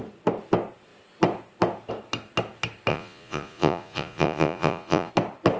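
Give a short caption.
Hammer tapping a brass drift to drive a new bushing into a side-by-side's bearing carrier (knuckle), metal on metal.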